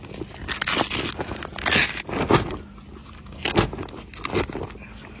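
Wet waterproof fabric of a rooftop cargo bag rustling and scraping as its flap is pulled back and opened, in four or five short bursts over the first five seconds, over a faint steady low hum.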